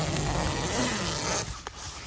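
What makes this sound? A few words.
zipper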